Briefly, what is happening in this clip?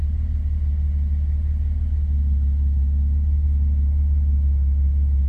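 A 1970 Mercedes-Benz 280SL's fuel-injected 2.8-litre straight-six cold-started.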